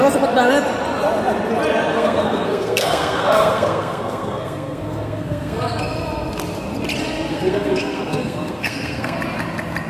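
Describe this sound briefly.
Sharp knocks of badminton rackets hitting shuttlecocks, irregular throughout, with voices and the echo of a large sports hall.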